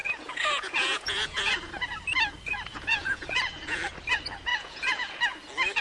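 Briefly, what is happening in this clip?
A flock of waterfowl, coots with teal and pintail ducks, calling continuously: many short high whistles and chirps overlap throughout.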